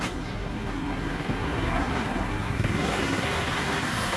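Highway traffic, with a small-engined vehicle running close by and growing louder through the middle. There is a single short click just after the start.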